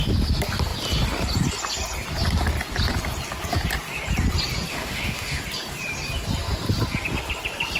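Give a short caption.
Nightingale singing faintly in varied chirps and trills.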